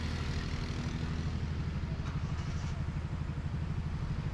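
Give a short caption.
Yamaha XSR155's single-cylinder engine idling steadily, with a fast, even pulse.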